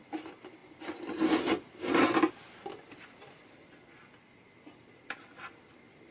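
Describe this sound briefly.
Hands working a spring-clamp magnetic pickup into the small sound hole of an acoustic guitar: rubbing and scraping of the pickup and fingers against the soundhole edge and top.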